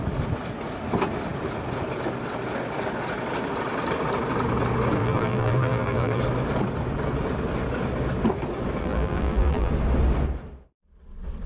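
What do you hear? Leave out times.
First-generation diesel multiple unit approaching and running in alongside the platform: its diesel engines and wheels on the rails grow steadily louder, with a few sharp clicks along the way.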